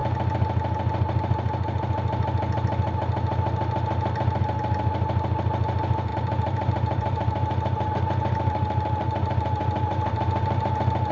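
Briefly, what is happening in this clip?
Several light clicks and taps.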